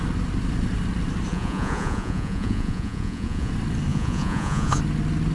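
BMW R1200GS liquid-cooled boxer twin running at a steady cruise under the rider, mixed with dense low road and wind rumble; a steady hum settles on one pitch in the second half.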